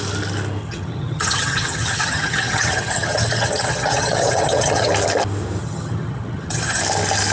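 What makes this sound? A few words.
water tap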